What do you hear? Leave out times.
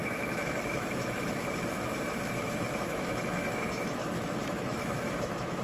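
Milling machine spindle running with a boring head cutting out a hole in an aluminium arm, a steady machining noise.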